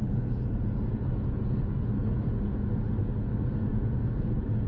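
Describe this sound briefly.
Car cabin at highway speed.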